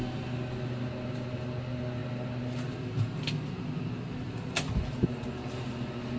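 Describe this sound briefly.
Delaware hydraulic elevator's pump motor running with a steady low hum as the car rises, heard from inside the cab.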